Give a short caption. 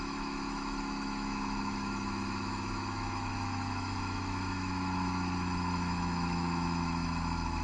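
Cummins QSM11 inline six-cylinder turbo diesel running at full power on a dynamometer. The load is being raised, so the engine is pulled down from about 2200 to 1400 rpm: its pitch falls slowly while it grows louder.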